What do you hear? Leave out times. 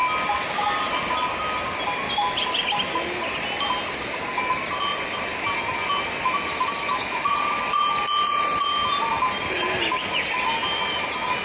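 A flock of sheep grazing.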